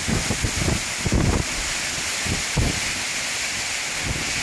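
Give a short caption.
Typhoon wind and heavy wind-driven rain: a steady rushing hiss.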